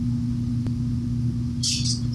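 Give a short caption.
A steady low hum, with a few short, high chirps scattered through it.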